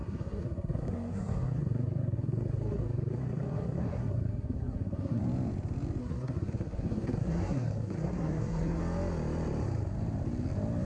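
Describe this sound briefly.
Dirt bike engines revving up and down over and over under load while climbing a steep rocky trail, with the odd clatter of the bike over the rocks.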